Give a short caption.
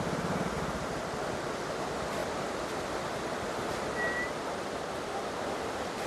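Steady rushing of a tall waterfall dropping from a high cliff: an even wash of falling water.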